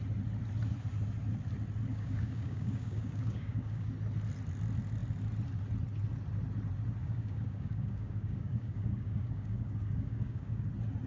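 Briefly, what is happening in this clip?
Boat motor running steadily, a constant low hum with no change in speed.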